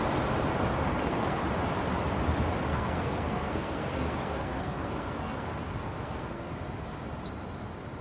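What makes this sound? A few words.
ambient recording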